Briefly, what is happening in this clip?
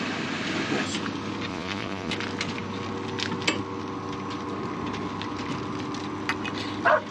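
Espresso-making at a Fracino commercial espresso machine: short clicks and knocks of the portafilter, tamper and cups on the wooden counter over the machine's steady hum, with an espresso shot being pulled.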